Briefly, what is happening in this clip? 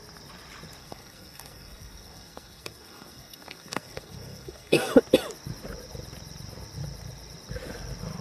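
Crickets chirping steadily in the night bush.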